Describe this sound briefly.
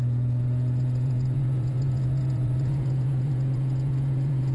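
Citroën Traction Avant 15 Six's straight-six engine running steadily under way.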